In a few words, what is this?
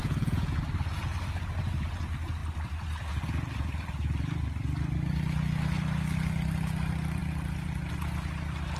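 engine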